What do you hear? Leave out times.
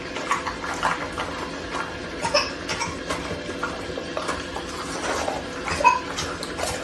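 A pit bull-type dog chewing and licking a piece of raw meat: irregular wet smacks, clicks and crunches.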